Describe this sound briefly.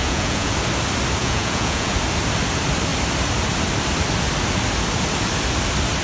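Rhine Falls, a large waterfall: a steady, loud rush of water pouring over and around rocks, with no change in level.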